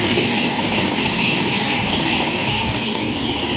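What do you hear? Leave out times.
Steady mechanical workshop noise with passing-vehicle sound.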